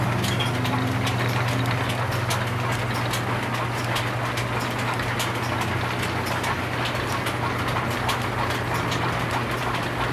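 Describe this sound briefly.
Belt-driven line shaft of an antique machine shop running: a steady low electric-motor hum under the even rush of spinning pulleys and loose flat belts, with frequent light clicks.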